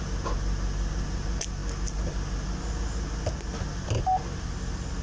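2012 Chevrolet Tahoe engine idling on a test run after the rear main seal and 6L80 transmission seals were replaced, a low steady hum. About four seconds in there is a knock, then a single short beep from the dashboard warning chime.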